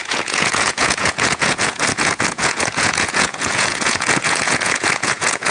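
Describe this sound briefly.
Clear plastic bag crinkled and rubbed between the fingers: continuous crackling with a few brief pauses.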